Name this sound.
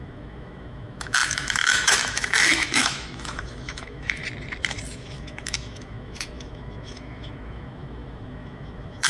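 packaging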